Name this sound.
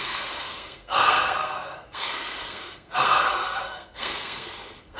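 breathing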